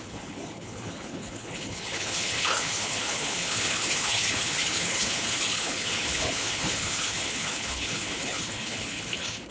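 Water being poured into a kadhai of fried basmati rice, a steady pouring rush that starts about one and a half seconds in and stops suddenly near the end.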